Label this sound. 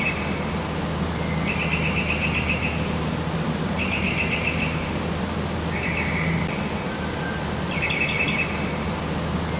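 animal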